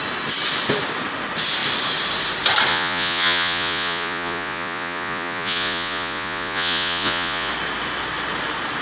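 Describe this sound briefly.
Automatic transformer corrugated-fin welding machine running with a steady mechanical drone.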